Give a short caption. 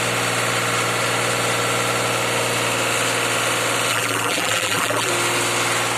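Diesel engine of an Aquarius concrete pump running just after starting.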